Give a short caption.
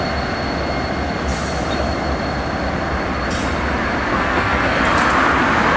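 Norfolk Southern diesel locomotives passing at close range with a steady low engine rumble. A thin, steady high squeal runs over it, with a few short sharp clanks from the wheels and track.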